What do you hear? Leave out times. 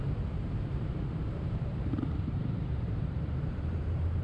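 Kymco Racing King 180 scooter's single-cylinder engine running in city traffic, heard from the rider's seat with road noise.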